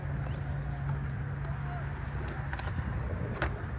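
Small hard wheels rolling on concrete: a steady low rumble, with a few sharp clicks and knocks along the way.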